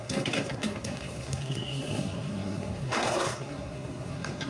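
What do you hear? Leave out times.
Steel flat spatula scraping and clicking against a dosa tawa as a folded dosa is pressed and lifted, in short irregular strokes.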